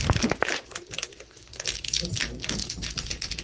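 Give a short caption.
A shiny foil toy packet crinkling and tearing as it is handled and cut open with scissors.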